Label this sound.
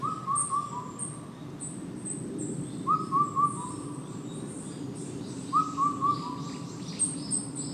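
cuckoo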